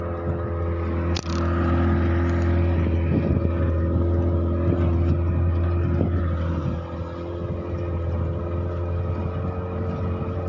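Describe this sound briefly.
Small wooden fishing boat's engine running at a steady speed while the boat is underway, a constant low hum.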